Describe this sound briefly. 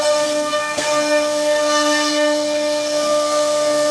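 CNC router spindle running with a steady pitched whine as its bit carves a relief pattern into a wooden panel. The loudness dips and rises a few times, with a few faint ticks.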